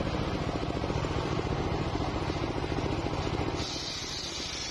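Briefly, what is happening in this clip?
Homemade circular sawmill ripping a large sengon log: the engine running steadily under the whir of the big blade cutting through the wood.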